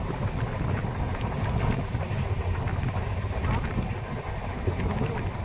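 Moving passenger train running along the track: a steady low rumble with scattered clicks and rattles, and wind buffeting the microphone.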